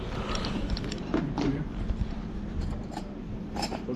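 Handling noise from a phone camera being turned around: rumbling rubs and several sharp knocks on the microphone, over low restaurant room noise.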